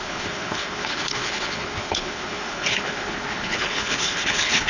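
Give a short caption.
A watercolour brush picking up and mixing paint on a metal palette. There are four or five faint sharp clicks as it knocks against the palette.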